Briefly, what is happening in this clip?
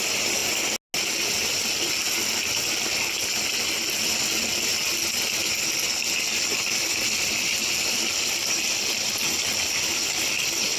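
Tomatoes and eggs sizzling in a frying pan: a steady high hiss that starts and stops abruptly.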